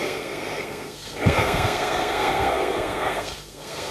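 A person breathing deeply into a close microphone: two long, noisy breaths, the second about two seconds long, with a few soft low bumps at its start.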